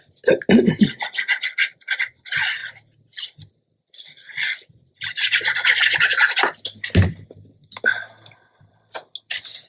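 Paper and cardstock being handled, rubbed and pressed down by hand, with short rustles and scrapes and one longer rub near the middle. Two soft knocks, about half a second in and about six and a half seconds in.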